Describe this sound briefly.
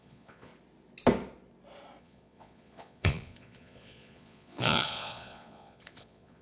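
A few separate knocks and thuds of a person moving about and handling things in a small room.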